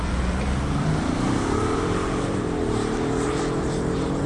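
2021 Ford F-150 PowerBoost hybrid's 3.5-litre twin-turbo V6 at full throttle on a 0–60 mph run. The engine note climbs in pitch, dips briefly about two and a half seconds in and again near the end as the 10-speed automatic upshifts, then climbs again.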